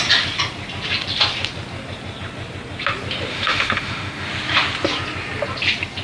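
Light handling noise: scattered clicks and taps from a plug and cord being seated in a power strip and a plastic hot glue gun being picked up, with two sharper clicks about three and three and a half seconds in.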